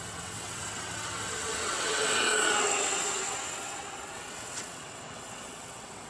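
Twin-motor radio-controlled B-26 model airplane flying past overhead: its motors and propellers give a high whine that swells to loudest about two seconds in, drops in pitch as the plane passes, and fades as it flies away.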